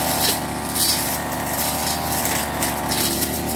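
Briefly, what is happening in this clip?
Backpack brush cutter's engine running hard as it cuts grass and weeds, its pitch wavering up and down.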